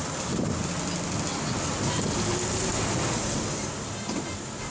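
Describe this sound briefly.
Bus engine running steadily with road and tyre noise, heard from inside the bus cabin while it drives along.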